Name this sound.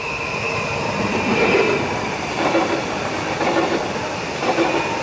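train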